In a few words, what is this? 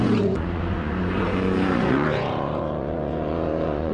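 car engine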